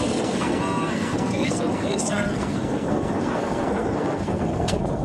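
Car engines running as an ex-police interceptor sedan and another car race round a dirt field track at a distance, largely covered by wind buffeting the microphone.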